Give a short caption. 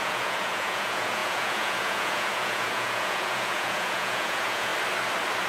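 Heavy rain falling: a steady, even hiss.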